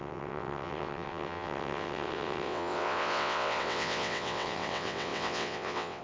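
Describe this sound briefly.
Armored military truck driving fast with a steady engine whine.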